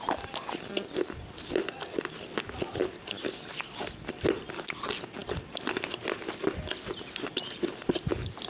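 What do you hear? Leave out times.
Close-miked chewing of crispy fried chicken: irregular crunches and crackles of the coating between the teeth.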